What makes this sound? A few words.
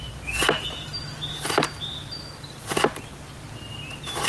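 knife chopping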